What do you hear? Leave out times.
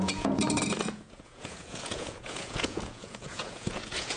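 A cardboard box being opened, with irregular scraping and scratching as a blade works along the tape and cardboard and the flaps are pulled back.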